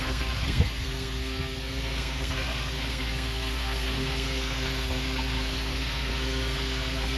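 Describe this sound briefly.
Pressure washer running steadily, a constant machine hum under the hiss of its high-pressure jet blasting water onto block paving.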